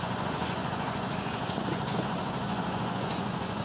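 Steady low machine hum, as of an engine or motor running, with one faint click about two seconds in.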